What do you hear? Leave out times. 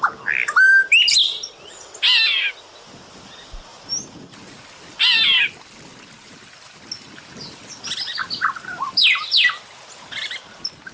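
Golden-winged cacique singing.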